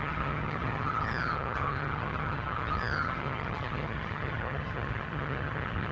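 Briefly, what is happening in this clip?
AD60-class Beyer-Garratt steam locomotive 6029 working as it pulls away.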